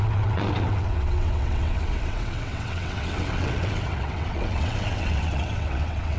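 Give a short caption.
Tow truck's diesel engine running steadily as it drives forward, pulling a steel tow cable.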